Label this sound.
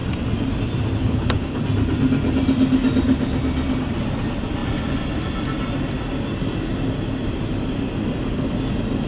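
freight train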